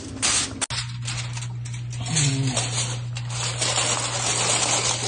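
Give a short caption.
Aluminium foil crinkling and crackling as a sheet is spread and pressed down over a foil tray.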